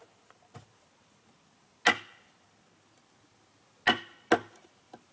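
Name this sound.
wood knocking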